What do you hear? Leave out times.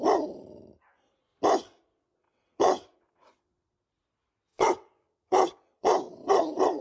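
A dog barking in repeated bouts of several sharp barks, with short silent gaps between the bouts.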